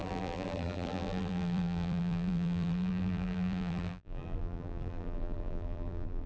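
Truck engine droning steadily while driving, its pitch stepping up slightly about a second in. About four seconds in the sound cuts off abruptly and changes to rougher engine and road noise inside the cab of a Pierce ladder fire truck.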